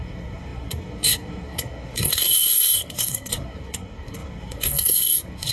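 Steel tweezers tapping and prying at a small metal coin on a glazed ceramic surface, flipping it over. A few sharp clicks come first, then a longer clattering scrape of coin on ceramic about one and a half seconds in, and another just before the end.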